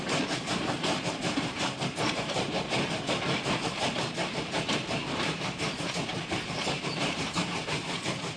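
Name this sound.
steam train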